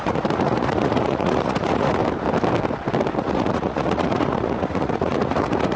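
Wind rushing and buffeting the microphone over the road noise of a moving vehicle.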